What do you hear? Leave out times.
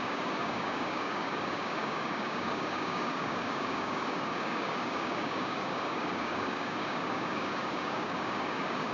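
Steady rushing noise of the Iguazu Falls waterfall, a dense wall of falling water and spray with no let-up.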